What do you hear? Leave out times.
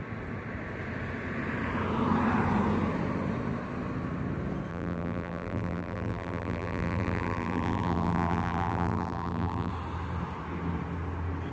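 Street traffic.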